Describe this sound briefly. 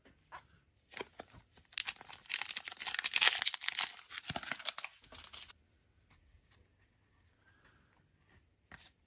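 Trading card pack wrappers being torn open.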